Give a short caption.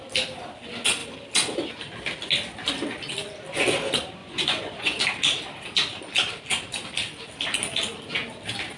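Close-miked eating sounds from two people eating rice and chicken stew by hand: chewing and lip smacking, with fingers squishing and mixing rice on the plates. It comes as a quick, irregular run of small wet clicks and smacks.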